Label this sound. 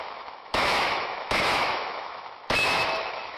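pistol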